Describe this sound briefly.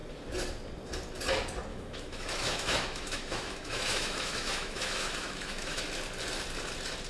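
Small irregular clicks, knocks and scrapes of handling, over a faint steady room hum.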